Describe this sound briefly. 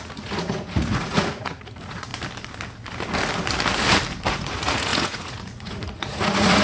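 Thin plastic bag crinkling and rustling as a stainless exhaust pipe section is handled in it and pulled out.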